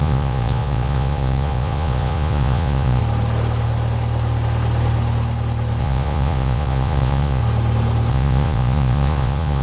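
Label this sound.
aircraft engine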